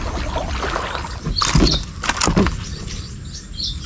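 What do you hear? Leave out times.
Water splashing and swishing as a hooked snakehead is dragged through shallow, weedy water.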